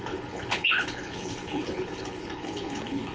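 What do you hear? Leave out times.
Pet parrots chattering.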